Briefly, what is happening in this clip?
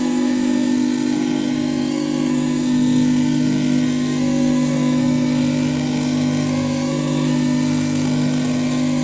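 Hot air rework station blowing steadily: a constant airy hiss over a steady motor hum.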